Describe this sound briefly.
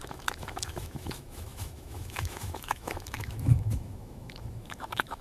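European badger crunching and chewing peanuts and crackers, a dense run of quick sharp crunches.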